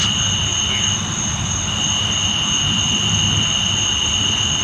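Night insects trilling steadily, two unbroken high pitches held without pause.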